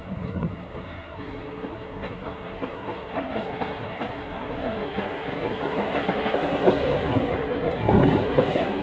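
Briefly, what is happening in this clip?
Stainless-steel NYC subway train running in along the platform, its wheels clacking over the rail joints.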